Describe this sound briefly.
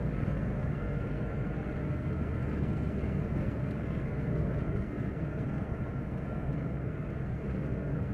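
Steady road noise inside a moving car's cabin: a low engine and tyre rumble on asphalt at cruising speed.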